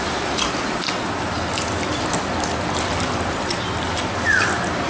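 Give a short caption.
Fingers mixing rice and curry on a steel plate: soft squishing with scattered small clicks over a steady background hiss.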